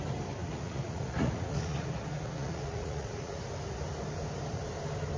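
Coleman Hanna Water Wizard touchless car wash gantry running along its rail over the car, with a steady low mechanical hum. There is a short clunk about a second in, after which the hum steadies.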